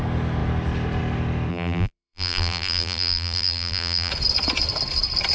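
A steady low hum that cuts off abruptly about one and a half seconds in. It is followed by a spinning reel being cranked to wind in fishing line: a continuous high whirring whine from the reel with rapid light clicks.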